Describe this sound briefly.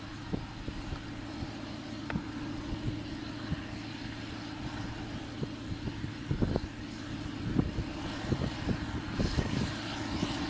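Kirovets K-701M articulated tractor's YaMZ V8 diesel running steadily under load as it pulls a heavy cultivator.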